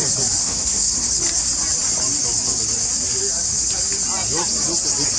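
Steady, high-pitched buzzing chorus of insects, with faint voices underneath.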